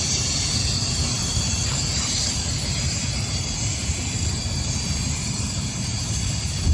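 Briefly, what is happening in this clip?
Garden hose spray nozzle spraying water into a dog's thick wet coat as it is rinsed.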